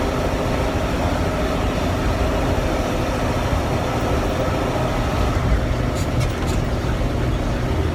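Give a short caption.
Cummins diesel engine of a 1998 International 9400 truck heard from inside the cab as the truck is driven and shifted through its 10-speed Spicer gearbox.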